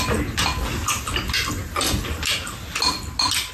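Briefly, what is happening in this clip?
Tableware clinking while people eat: spoons and metal chopsticks tapping against bowls and a pan in many quick, irregular clicks, over a steady low hum.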